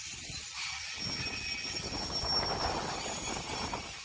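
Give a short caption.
Freight train container wagons rolling past close by: a steady rumble and clatter of wheels on rail, with thin high-pitched wheel squeals coming and going.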